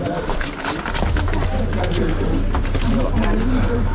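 Footsteps of people walking up a paved path, with indistinct chatter of voices around them. A steady low rumble comes in about a second in.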